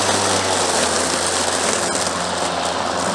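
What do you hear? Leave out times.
Craftsman 2x20V cordless electric lawn mower running steadily as it is pushed through grass, its blade cutting.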